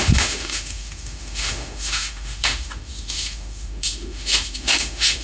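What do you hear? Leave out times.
Crackling and rustling of a thin perforated air-conditioner deflector sheet being handled and flexed.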